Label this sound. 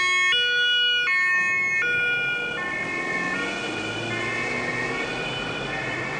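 police siren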